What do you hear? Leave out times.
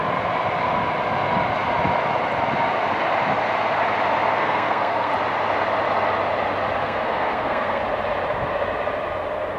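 First Great Western InterCity 125 High Speed Trains, with diesel power cars and wheels on rail, running past at speed.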